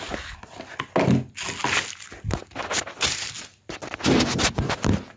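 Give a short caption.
Bubble wrap and a plastic bag crinkling and rustling as they are handled and pulled apart.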